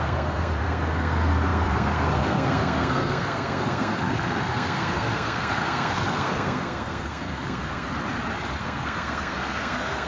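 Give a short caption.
Highway traffic: cars, trucks and buses passing close by, the tyre and engine noise swelling and fading as each vehicle goes past.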